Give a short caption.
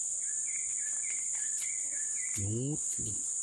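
Forest ambience: a steady high-pitched insect drone, with a bird's short calls repeating now and then.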